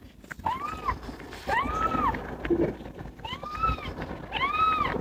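Newborn kittens, about two and a half days old, mewing faintly: four high, thin cries that rise and fall in pitch, about a second apart, then a short one near the end.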